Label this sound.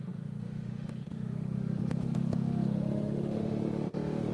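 engine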